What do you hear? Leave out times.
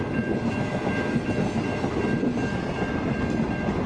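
Grain train wagons rolling past on the rails: a steady, continuous rumble of wheels on track, with a steady high-pitched tone held throughout.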